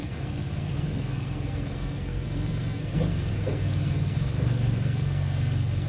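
A steady low motor drone, slowly getting louder, dominates. Under it a dog laps milk from a plastic container, heard only as faint wet ticks.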